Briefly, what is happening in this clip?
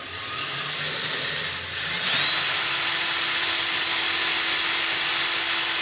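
Cordless drill boring a small pilot hole through the sheet-metal side wall of a pickup bed. After a short spurt and a click.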